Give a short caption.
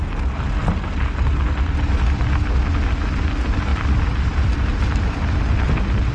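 Bicycle ride noise on a snowy road.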